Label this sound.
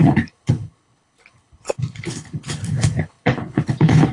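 plastic wrapper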